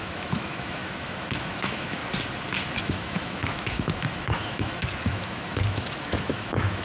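Irregular sharp clicks and knocks, like stones or hooves striking rock on a steep rocky slope, scattered at first and coming more often from about one and a half seconds in.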